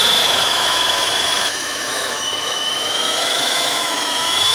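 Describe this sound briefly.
Small battery-powered single-rotor RC helicopter flying, its electric motor and rotor making a high whine that wavers up and down in pitch.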